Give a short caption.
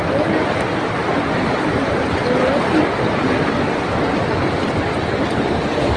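The Ganges flowing swiftly past rocks at the river's edge: a steady rushing of water.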